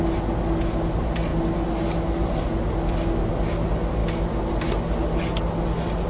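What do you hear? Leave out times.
Steady hum of running machinery, with two low steady tones and a few faint scattered ticks.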